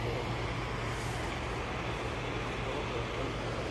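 Steady road and engine noise of a moving car heard from inside the cabin, a constant low hum under an even rush.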